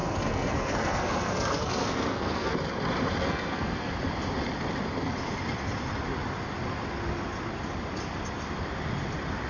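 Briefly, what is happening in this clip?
Steady road traffic noise from vehicles passing close by.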